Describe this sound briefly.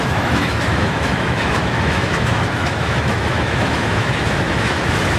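Freight train of tank wagons rolling past close by: steady loud rumble of steel wheels on rails with clickety-clack over the rail joints.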